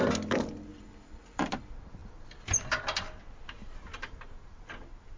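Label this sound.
charcoal briquettes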